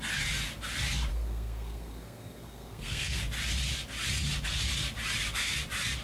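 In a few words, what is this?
lint roller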